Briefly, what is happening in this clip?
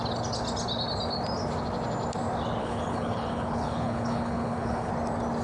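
Wild birds calling outdoors: scattered short, high chirps and calls throughout, over a steady low hum and a constant background hiss.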